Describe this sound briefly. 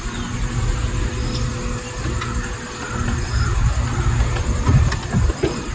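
C8 Corvette's power-retractable hardtop opening: the roof mechanism whirs steadily.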